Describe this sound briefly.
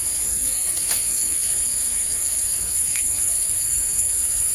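Steady high-pitched insect chorus of crickets, with a low rumble and a few faint clicks scattered through as small twigs are trimmed off a bonsai stock.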